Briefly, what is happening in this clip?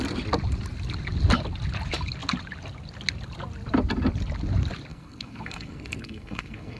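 Wind rumbling on the microphone aboard a small wooden boat, with scattered knocks and clatter as things are handled against the hull.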